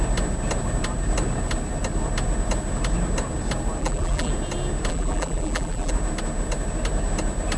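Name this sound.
turn signal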